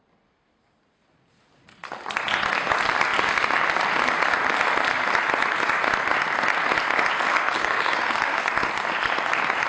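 Audience applause that starts about two seconds in, after a brief hush at the end of a piano piece, and carries on steadily.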